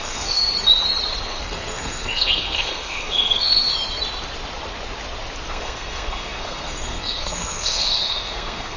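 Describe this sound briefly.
Birds chirping in short, high calls repeated throughout, over a steady background hiss.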